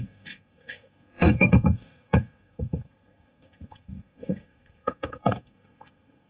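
Saucepan and utensil knocking and scraping against a bowl as soup is poured and scraped out of the pan: a quick cluster of clanks about one and a half seconds in, then a few lighter knocks and sharp clicks. Nasal breathing can be heard between them.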